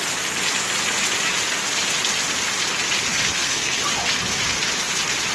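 Rain falling steadily on wet paving, an even hiss with no let-up.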